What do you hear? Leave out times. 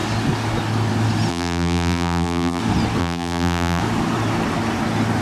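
Boat engine running with a steady low hum, over a constant hiss of wind and water.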